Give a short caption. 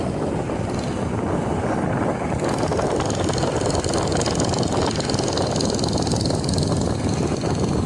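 Wind buffeting the microphone over waves breaking on the beach, a steady loud rumbling hiss.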